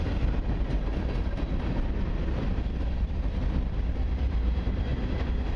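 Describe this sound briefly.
Tank cars of a long freight train rolling past: a steady rumble of steel wheels on rail with irregular clacking over rail joints.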